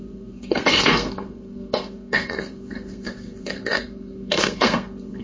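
Spice shakers shaken over a stainless steel mixing bowl as seasonings go in. A rattling shake comes about half a second in, then scattered light clicks of the containers, and two sharper knocks near the end.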